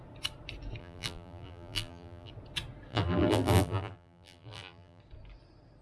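Small clicks and taps of a metal vernier caliper being handled against a cylindrical spacer. About three seconds in there is a louder clatter lasting about a second as the caliper is set down on a cutting mat, followed by a few softer clicks.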